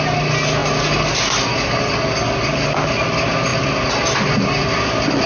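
Hinged cast-iron egg-cake mould lid being closed, with a few sharp metallic clicks and knocks spread across the few seconds, over a steady low hum.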